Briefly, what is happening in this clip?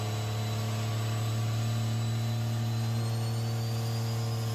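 Modified 2006 Dodge Ram 3500's 5.9 Cummins inline-six diesel with a big single turbo, running under load on a chassis dyno. It drones steadily.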